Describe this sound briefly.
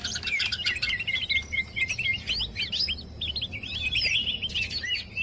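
Leafbirds (cucak ijo) calling noisily.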